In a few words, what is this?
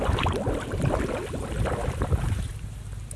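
water splashing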